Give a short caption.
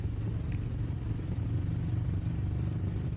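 Royal Enfield Himalayan's single-cylinder engine running steadily while the sidecar outfit is ridden along.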